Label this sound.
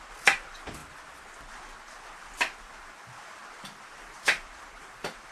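table knocks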